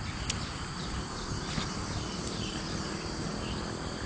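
Steady outdoor insect chorus, a continuous high shrilling in two bands over a low background rumble, with one faint click about half a second in.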